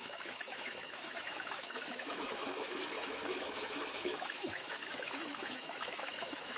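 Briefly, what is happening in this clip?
Shallow rocky forest stream trickling over stones.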